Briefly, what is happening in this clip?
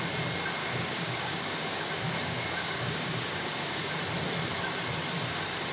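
Cardboard box cutting machine running: a steady blowing hiss with a constant high whine.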